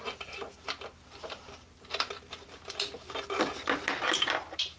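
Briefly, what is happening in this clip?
Hand tools working on metal engine fittings: irregular clicks and clinks of a ratcheting wrench and metal parts, coming in spells with quieter stretches between. The wrench is tightening the threaded fitting of the steam crossover tube.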